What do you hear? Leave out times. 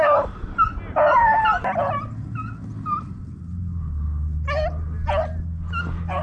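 A pack of rabbit-hunting beagles baying and yelping in excitement as they are put onto a rabbit.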